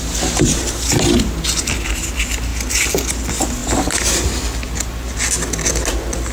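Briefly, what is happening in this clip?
A trading card being handled and slid against clear plastic card holders: a few faint scrapes and clicks.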